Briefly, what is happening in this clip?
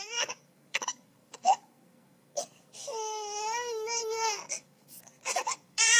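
Four-month-old baby fussing and crying from hunger.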